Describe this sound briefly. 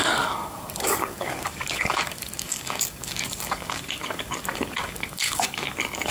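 Close-miked chewing of juicy steamed meat dumplings (manti): soft, wet mouth sounds with many short, sharp clicks.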